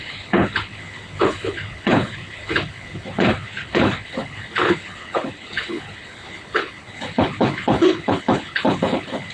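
Marker pen writing on a whiteboard: a series of short, irregular strokes and taps as the letters are written.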